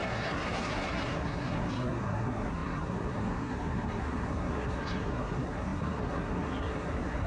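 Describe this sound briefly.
Steady low outdoor background rumble.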